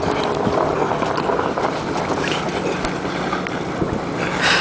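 Low steady hum of a jet ski engine idling, with water lapping and small splashes, and a brief rush of noise near the end.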